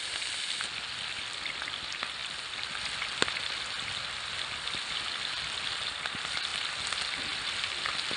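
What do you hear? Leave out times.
Ground beef sizzling in a frying pan over a campfire, with sharp ticks and scrapes as a fork breaks up the meat against the pan.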